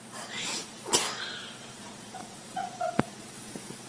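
A toddler's two short breathy bursts of breath and voice, the second sharper and louder, followed by a few brief high-pitched squeaky vocal sounds and a single sharp click.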